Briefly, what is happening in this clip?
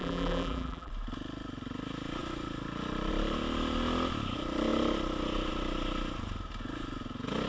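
KTM 500 single-cylinder four-stroke dirt bike engine running hard over a rocky trail, its pitch rising and falling again and again with the throttle. Occasional sharp knocks and clatter come from the bike hitting loose rocks.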